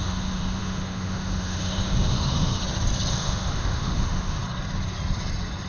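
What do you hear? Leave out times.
Outdoor ambience: a steady low rumble with a faint hiss over it and no distinct events.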